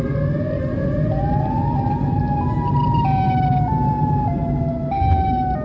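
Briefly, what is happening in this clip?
A siren wailing over the steady low rumble of a moving car's road and engine noise.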